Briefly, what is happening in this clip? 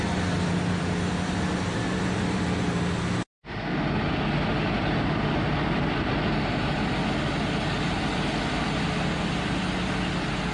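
Heavy mining machinery running steadily, with a deep engine hum under a broad rumble.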